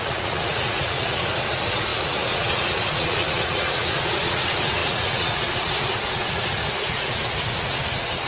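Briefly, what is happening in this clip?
1980s Chevrolet K5 Blazer's engine idling steadily.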